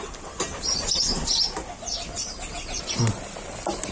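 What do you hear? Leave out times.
Small birds chirping on and off, with a few sharp scrapes and clinks of a metal spatula stirring leafy greens in a metal wok.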